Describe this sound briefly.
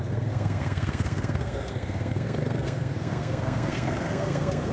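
Street noise in a busy market: motorcycle engines running steadily, with people's voices in the background.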